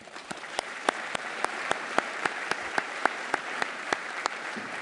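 Audience applauding, with one person's sharp claps close to the microphone at about three a second over the crowd's steady applause. The applause swells in the first second and eases slightly near the end.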